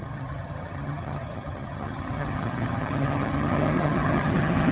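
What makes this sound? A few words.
truck engine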